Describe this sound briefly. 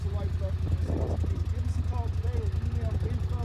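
Polaris Sportsman 850 XP ATV's parallel-twin engine idling steadily.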